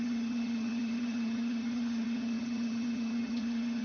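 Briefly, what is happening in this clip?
2010 Haas DT-1 CNC vertical machining centre running: a steady, unchanging hum carrying one strong single tone, with a fainter high whine over it.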